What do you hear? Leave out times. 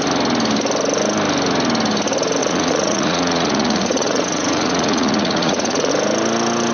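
Craftsman 4.5 hp push mower's single-cylinder engine running.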